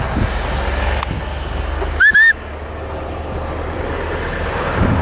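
A shepherd's whistle command to a working sheepdog: two quick rising whistle notes, loud, about two seconds in. Steady wind rumble on the microphone runs underneath.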